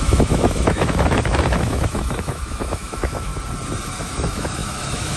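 Road noise from driving at speed: a steady low rumble of engine and tyres, with wind buffeting the microphone. A run of sharp crackles falls between about half a second and three seconds in.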